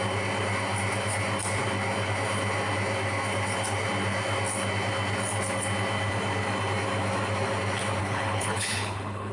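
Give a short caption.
Steady machine hum like a fan or air-conditioning unit running, with light, irregular scraping strokes of a kitchen knife shaving the skin off a bottle gourd.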